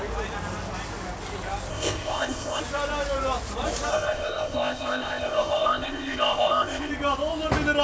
One of busy Turmstraßes most noticeable sounds